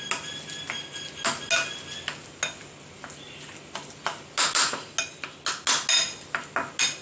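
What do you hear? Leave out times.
Metal spoon stirring and pressing a minced shrimp and pork dumpling filling in a ceramic bowl: irregular clinks and scrapes of the spoon against the bowl, some ringing briefly.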